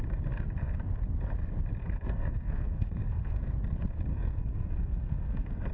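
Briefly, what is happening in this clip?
Steady rush of wind over a hang glider in flight, buffeting the microphone of a camera mounted on the glider into a loud, even rumble.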